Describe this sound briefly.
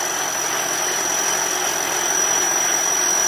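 Rice combine harvester running steadily at work while unloading grain through its auger. A high whine sits over the engine.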